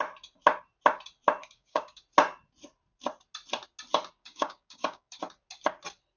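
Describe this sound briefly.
Kitchen knife slicing shallots on a thick wooden chopping board.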